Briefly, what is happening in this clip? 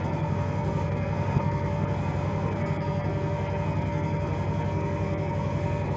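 The Cummins ISM 10.8 L six-cylinder diesel of a 2003 Pierce Quint ladder fire truck running steadily at an even speed, with a thin steady whine over the engine sound.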